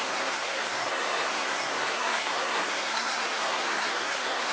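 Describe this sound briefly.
The Rhine Falls' whitewater pouring over and around rocks close by: a loud, steady rush of falling water with little deep rumble.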